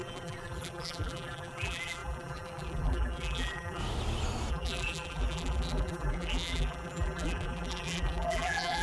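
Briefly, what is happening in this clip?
Many small birds chirping in short, scattered calls over a low steady rumble.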